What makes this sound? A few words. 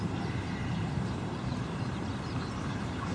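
ambient noise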